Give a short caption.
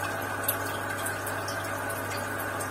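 Aquarium air bubbling: a steady, faint stream of air bubbles rising from sponge filters and popping at the water surface, with a steady low hum underneath and scattered small ticks of bursting bubbles.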